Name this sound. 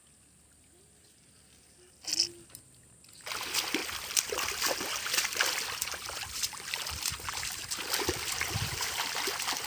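water splashing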